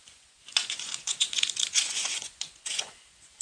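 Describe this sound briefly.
Paper being cut with small hand scissors and handled.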